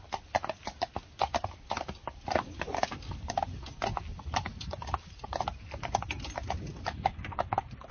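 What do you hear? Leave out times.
Hooves of a pair of carriage horses, one a Friesian stallion, clip-clopping steadily on a paved lane, heard from the carriage behind them, with a low rumble underneath.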